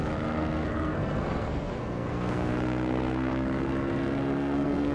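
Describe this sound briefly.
Motorcycle engine running at freeway speed, heard from on the bike over steady wind rush.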